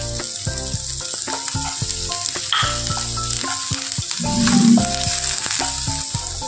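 Chopped onion and garlic sizzling in melted butter in a nonstick frying pan, stirred with a spoon.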